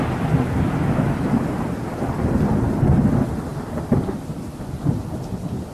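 Thunderstorm sound: steady rain with low rolling thunder, swelling to its loudest rumble about two and a half seconds in.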